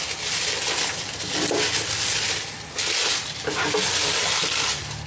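Tissue paper rustling and crinkling as hands dig through it inside a cardboard box, in irregular surges that grow louder about three seconds in.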